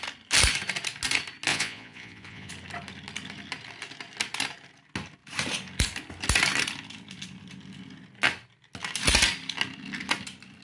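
Metal Beyblade spinning tops whirring on a plastic tray and clashing against each other and the tray's rim: a low steady whir under irregular sharp metallic clacks.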